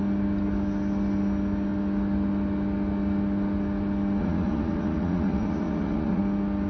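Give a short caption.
Škoda Class 362 electric locomotive standing at rest, giving off a steady electrical hum: two strong low tones with fainter ones above, unchanging throughout.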